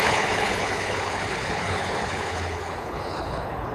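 Northern passenger train passing close by on the track behind a fence, a steady rushing rumble that slowly fades as it moves away.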